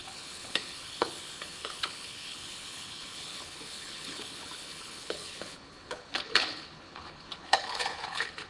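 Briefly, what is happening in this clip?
Tap water running into a sink while a camp plate and cook pan are scrubbed, with a few clinks of the dishes.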